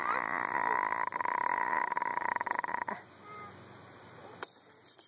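Baby vocalizing in one long, buzzy, croaky sound that lasts about four seconds, then fades to a few faint coos. A few sharp clicks come near the end.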